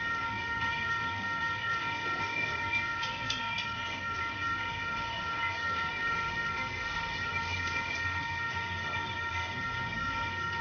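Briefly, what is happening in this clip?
A slow freight train of autorack and double-stack cars rolling past a grade crossing, with a steady low rumble and an occasional clank from the wheels. Over it the crossing signal's bell rings on and on.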